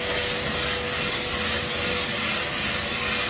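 Gas-fired 1 kg coffee roaster running during a roast: a steady rush of burner and exhaust airflow with a constant hum underneath.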